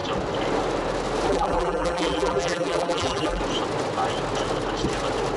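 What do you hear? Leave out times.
Heavy rain beating on a car's roof and windshield, with tyres on the wet road, heard from inside the cabin as a dense, steady patter.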